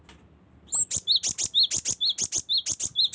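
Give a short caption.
Caged cinereous tit singing.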